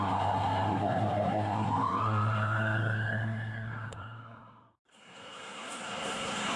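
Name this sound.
fire truck siren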